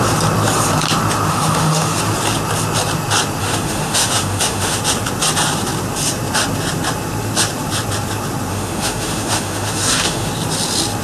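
Paper changing-picture card being handled, its pull tab slid back and forth so the slotted picture panels move. It makes faint rustling and scattered light paper ticks.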